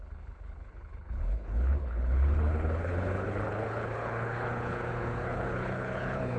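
Off-road SUV engine revving up about a second in and held at high revs as the 4x4 claws up a snowy slope with its wheels spinning, then easing off near the end.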